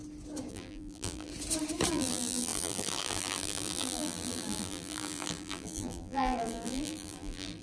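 Paper till receipt rustling as it is handled, loudest about two and a half seconds in, over a steady low hum. Brief faint voices are heard twice.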